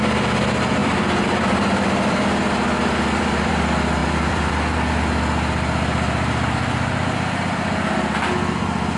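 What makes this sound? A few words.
lawn mower engine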